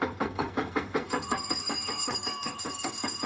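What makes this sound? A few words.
bell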